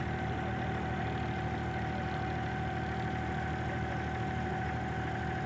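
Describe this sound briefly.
Inboard diesel engine of a wooden abra water taxi running steadily, heard from aboard.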